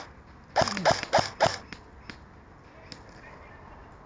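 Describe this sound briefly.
Airsoft guns firing single shots.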